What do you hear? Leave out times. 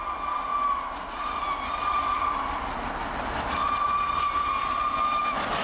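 A steam locomotive approaching at speed, its noise growing louder until it cuts off suddenly.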